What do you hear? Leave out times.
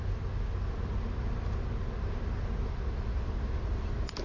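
Steady low rumbling outdoor background noise, with a few short sharp clicks scattered through it.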